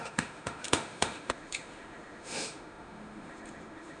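Metal chopsticks clicking lightly about six times in the first second and a half, then a single short sniff about two and a half seconds in.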